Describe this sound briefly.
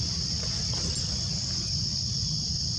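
Steady, high-pitched insect chorus over a low, even background hum, with a few faint chirps and light clicks now and then.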